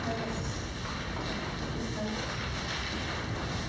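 Steady hiss of room noise with faint murmured voices in the background.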